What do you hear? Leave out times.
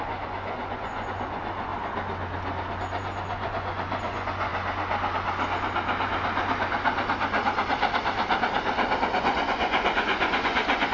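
GWR 'Hall' class 4-6-0 steam locomotive 4936 Kinlet Hall working hard at the head of a train, a fast run of exhaust beats.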